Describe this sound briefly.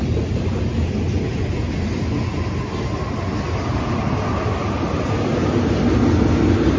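Freight train cars rolling past a grade crossing.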